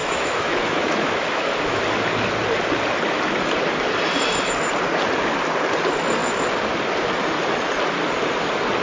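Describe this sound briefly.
River water flowing with a steady, even rush.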